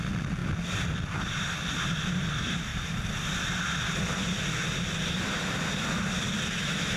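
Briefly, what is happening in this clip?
Loud, steady wind rushing over a helmet-mounted camera in skydiving freefall.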